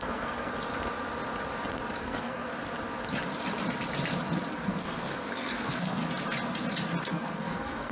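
Kitchen tap running into a stainless steel sink while a wire grill rack is washed under the stream, with scattered light clinks of the rack against the sink. Louder metal clinks come near the end as the rack is lifted out.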